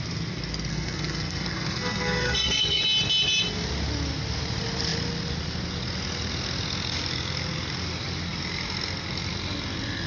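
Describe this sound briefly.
Street traffic and motorcycle engines running steadily.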